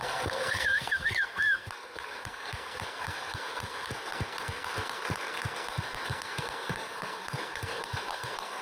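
Audience applauding, with a few short whoops about half a second in and one set of claps standing out, steady and even at about four a second.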